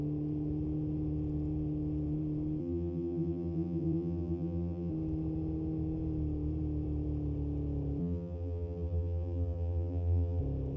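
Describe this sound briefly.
Motorcycle engine heard from the rider's seat while riding at low speed.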